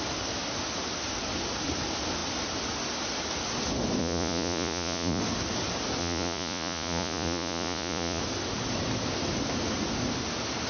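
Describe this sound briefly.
Thunderstorm: heavy rain falling steadily, with several deep rolls of thunder rumbling through it.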